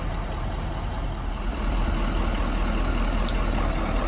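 Lenco BearCat armored truck's engine idling steadily, growing louder about two seconds in; a short sharp click comes near the end.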